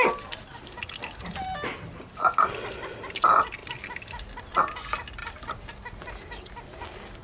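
A chicken held down for slaughter gives several short, sharp clucks, the first the loudest and the rest a second or so apart.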